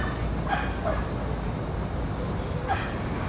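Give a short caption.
Dogs barking and yipping.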